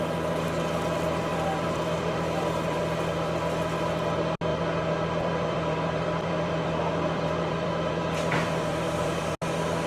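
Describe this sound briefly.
A heavy truck's diesel engine running steadily, a constant low drone with a hum above it.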